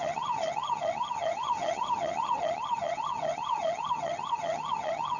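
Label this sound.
siren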